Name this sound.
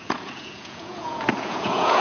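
tennis ball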